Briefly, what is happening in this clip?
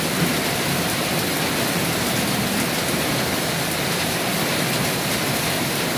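Heavy rain pouring steadily onto a fish pond's water, roofs and paving.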